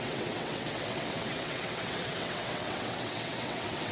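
Steady, even rushing noise of air conditioning.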